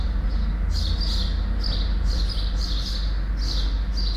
Cahors, Rue du Portail Alban.
Birds and Bells, a few cars.
Cahors, France, 12 June, ~08:00